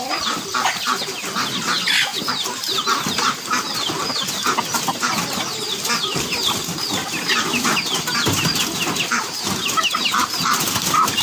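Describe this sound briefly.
A flock of domestic chickens clucking and calling while they feed, with scattered short ticks and knocks.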